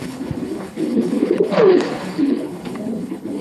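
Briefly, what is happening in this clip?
Several domestic pigeons cooing continuously, their low calls overlapping, with a few sharp clicks in between.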